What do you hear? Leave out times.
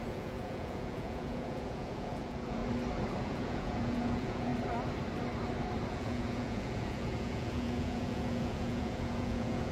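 Steady hum and rumble of a stationary KTX-Sancheon high-speed trainset at the platform, with a low hum tone that comes and goes.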